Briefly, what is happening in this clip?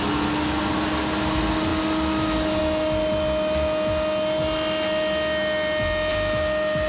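Table-mounted router with a chamfer bit running steadily as an MDF ring is fed past the bit, cutting a chamfer.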